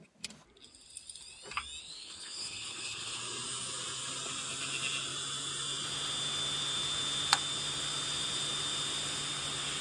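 3.5-inch hard drive spindle motor, driven from a motor driver board, starting up with a few clicks and then spinning up with a whine that rises in pitch and levels off into a steady high whine over a low hum. A single sharp tick comes about seven and a half seconds in.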